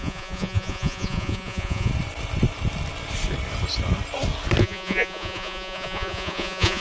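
Wind buffeting the microphone outdoors, an uneven low rumble throughout, with one sharp knock a little past four seconds in.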